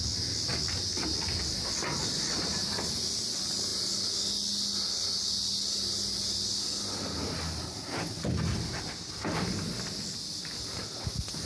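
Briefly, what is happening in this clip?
Steady high-pitched insect buzzing, with footsteps and scattered knocks on the boat's steel hull.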